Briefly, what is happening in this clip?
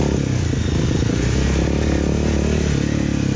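An off-road vehicle's engine running under load, its pitch rising and falling with the throttle.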